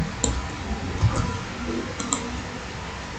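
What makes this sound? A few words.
computer mouse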